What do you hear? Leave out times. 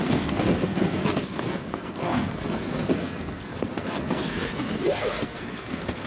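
Heavy rain falling on a tent, heard from inside, with the tent fabric rustling as the door flap is handled.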